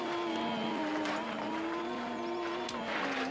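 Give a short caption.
Electric wheelchair motor whining as it drives, its pitch wavering up and down with the speed, with small clicks and knocks over it.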